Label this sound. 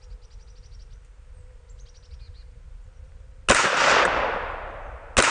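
rifle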